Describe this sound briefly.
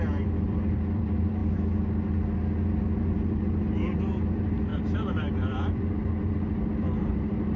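Steady drone of a car driving at a constant speed, heard from inside the cabin: engine and road noise, with faint voices now and then.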